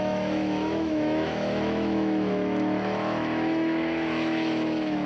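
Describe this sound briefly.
Ford XF Falcon's 351 V8 held at high revs in a burnout, the rear tyres spinning and squealing as it circles. The revs waver throughout.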